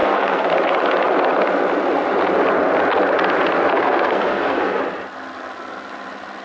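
Antwerp PCC tram passing close: a loud rushing rumble of wheels on rail with scattered clicks. About four and a half seconds in it cuts off suddenly to a faint hiss with a low hum.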